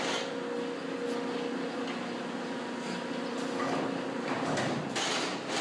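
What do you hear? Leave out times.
Sawmill head rig machinery running with a steady hum.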